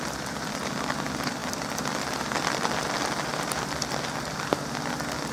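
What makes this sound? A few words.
rain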